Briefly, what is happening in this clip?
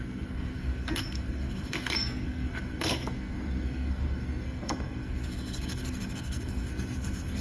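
Small metal repair tools clicking and tapping on the bench during phone circuit-board rework, about a dozen sharp clicks scattered through, over a steady low hum.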